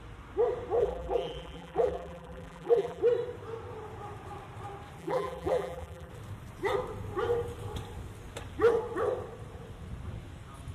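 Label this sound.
dog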